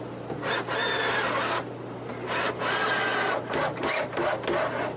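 Cordless drill driving a screw at an angle into 2x4 framing: two runs of the motor of about a second each, whining as the screw bites into the wood, then a string of short trigger pulses near the end as the screw is seated.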